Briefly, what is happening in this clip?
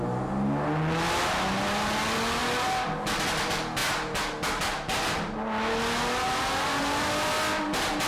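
Nissan 370Z's 3.7-litre V6 revved hard several times, its pitch climbing and dropping, with rapid pops and crackles from the exhaust as the revs fall: an attempt to make the remapped engine spit flames from the exhaust.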